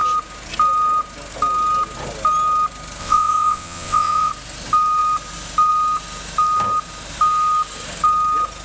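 Forklift reversing alarm beeping steadily at one pitch, a little more than once a second, over the forklift's engine running as it backs away.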